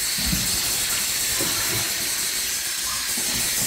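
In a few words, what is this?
hiss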